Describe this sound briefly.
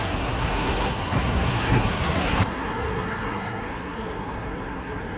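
Road traffic noise from a passing vehicle, easing off.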